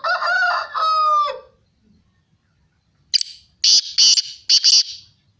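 A pitched, wavering call lasting under two seconds, then after a pause a black francolin's harsh, grating call of four loud rasping notes.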